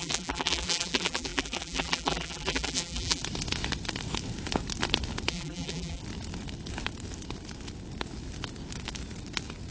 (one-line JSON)
{"title": "Burning Laurel Leaves, Bredenbury, Herefordshire, UK - Bonfire", "date": "2019-02-23 14:01:00", "description": "A bonfire of burning laurel branches and leaves which burn well even when green. Recorded with a Mix Pre 6 II and 2 Sennheiser MKH 8020s.", "latitude": "52.20", "longitude": "-2.57", "altitude": "215", "timezone": "Europe/London"}